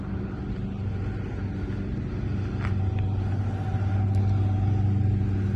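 Car engine running steadily, a low hum that grows a little louder about halfway through.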